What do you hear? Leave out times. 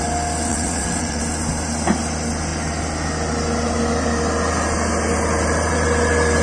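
Tracked hydraulic excavator's diesel engine running steadily as it digs and lifts a bucket of soil.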